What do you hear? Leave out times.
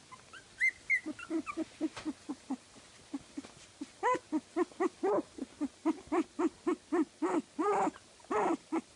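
Fifteen-day-old kooikerhondje puppies whimpering and squeaking.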